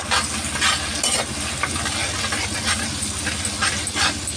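Ginger-garlic paste and ground chillies sizzling in hot mustard oil in a kadhai, while a metal spoon stirs and scrapes against the pan with frequent sharp clicks.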